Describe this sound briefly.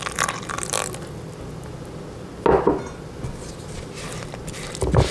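Silicone spatula stirring a stiff, dry flour-and-water sourdough starter in a crock, with soft scraping and crunching against the sides.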